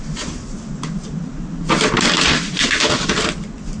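Paper rustling and crinkling as a folded magazine page is handled and opened out, mostly in a stretch from about two to three and a half seconds in, with a few faint clicks before it.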